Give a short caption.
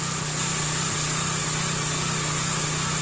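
Small 8.5 hp engine running steadily under load, driving a homemade bandsaw mill as its blade cuts slowly into a log, with a steady high whine over the engine's hum.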